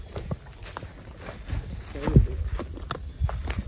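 Footsteps walking on a dirt path, a run of irregular short steps over a low rumble. A brief pitched sound, like a voice or call, comes about halfway through and is the loudest moment.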